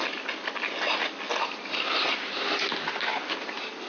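A person chewing a mouthful of chili cheese fries close to the microphone: soft, wet mouth clicks and smacks scattered irregularly through the chewing.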